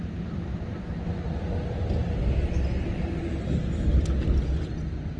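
Low outdoor rumble that swells in the middle and fades again, with a few faint clicks near its peak.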